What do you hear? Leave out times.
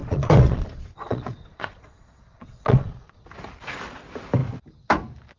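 Sharp knocks and thunks of a van's driver door being worked on, its panel and parts handled.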